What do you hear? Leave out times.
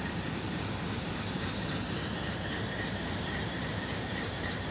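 Passenger train rolling steadily along the rails: continuous rumble and clatter of coach wheels.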